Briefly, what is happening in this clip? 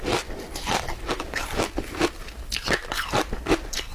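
Ice coated in matcha powder being bitten and chewed: a dense, rapid run of crunches and cracks.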